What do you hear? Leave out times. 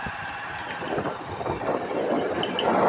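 Motorcycle riding along a rough road, heard from the rider's phone.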